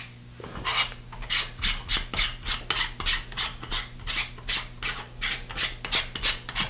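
Aluminum lens cover being unscrewed by hand from the threads of a riflescope's sunshade: a run of short scraping rasps, about three a second, as the fingers turn it round.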